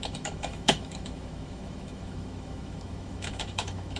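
Typing on a computer keyboard: a quick run of keystrokes with one louder key press about a second in, a pause of about two seconds, then another quick run of keystrokes near the end.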